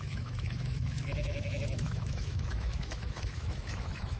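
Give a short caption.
Sheep bleating, about four wavering calls.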